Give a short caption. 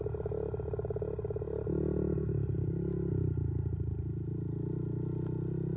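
Honda CRF50 pit bike's small single-cylinder four-stroke engine revving up and down as it is ridden around a dirt track, rising and falling with the throttle.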